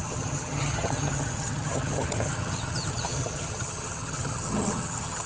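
Cicadas buzzing steadily over the low, steady hum of a Ford Cargo dump truck's diesel engine idling, with a brief click about two seconds in.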